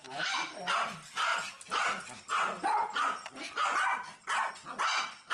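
Small dogs barking repeatedly, about two sharp barks a second.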